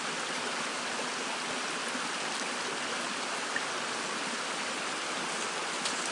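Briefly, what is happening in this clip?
Small mountain creek running steadily over its bed, an even rushing of water.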